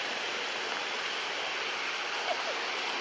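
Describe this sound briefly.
Steady rain falling on tree leaves, swelling louder and easing again a couple of times.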